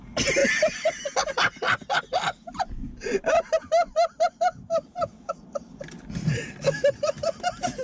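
People laughing hard: breathy, wheezing laughter at first, then two long runs of quick, rhythmic ha-ha-ha.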